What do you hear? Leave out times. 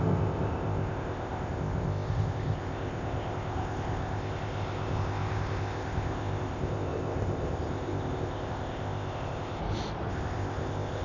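Steady low rumble of distant road traffic.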